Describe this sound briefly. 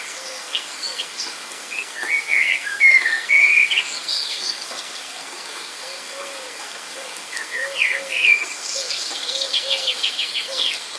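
Songbirds chirping and calling in short whistled phrases and quick rattling trills over a steady background hiss.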